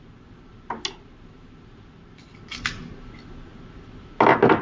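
Sharp metallic clicks and clacks from a Laugo Alien pistol being handled as its slide and slide stop are worked. There are two light clicks about a second in and another near three seconds, then a quick run of four loud clacks near the end.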